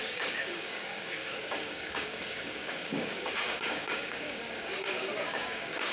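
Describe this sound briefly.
Heavy knife chopping a large catfish into pieces on a wooden log chopping block.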